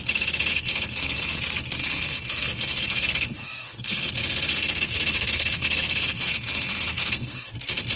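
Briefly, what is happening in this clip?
IBM Wheelwriter 1000 daisy-wheel typewriter printing a stored document automatically: a fast, steady rattle of the print hammer striking the daisy wheel.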